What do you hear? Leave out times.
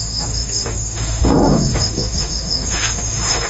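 Insects trilling steadily in a fast, high pulse, with a few knocks of bamboo and wooden poles being handled.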